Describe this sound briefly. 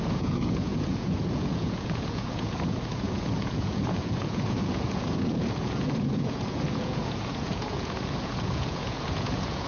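Heavy rain pouring steadily.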